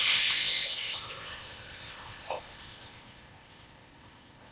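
Sliced onions sizzling in hot oil with whole spices in a pressure cooker on full heat, just after they go in. The sizzle is loud at first and dies down over the next couple of seconds as they are stirred with a wooden spoon, with a single knock about two and a half seconds in.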